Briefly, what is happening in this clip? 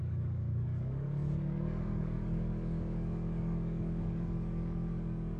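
Side-by-side UTV engine running under way.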